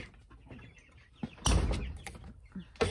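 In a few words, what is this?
chick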